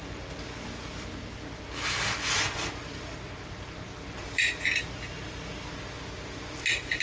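Kitchen knife cutting dragon fruit on a ceramic plate: a brief scrape about one and a half seconds in, then the blade clinks sharply against the plate three times, each clink followed by one or two lighter taps.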